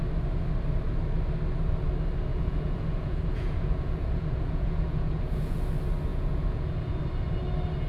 Haishan Station, New Taipei Cuty - In the station platform
In the station platform
Binaural recordings
Sony PCM D50 + Soundman OKM II
New Taipei City, Taiwan, 17 June 2012